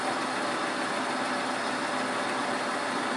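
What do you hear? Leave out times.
Rockwell milling machine running, its horizontal spindle turning a cutter that is milling aluminium vise-jaw stock.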